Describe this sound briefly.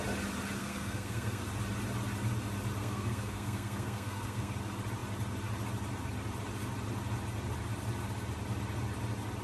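Bosch front-loading washing machine running.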